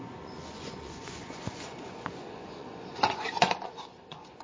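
Small hard clicks and clatter of a screwdriver and blender parts being worked on by hand, with a quick cluster of sharp knocks a little past three seconds in.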